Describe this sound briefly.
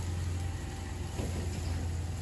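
Steady low hum of an engine idling.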